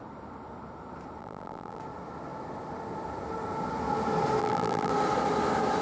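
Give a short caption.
TX Logistik Siemens Vectron (class 193) electric locomotive hauling an intermodal freight train passes close by. The sound grows as it approaches.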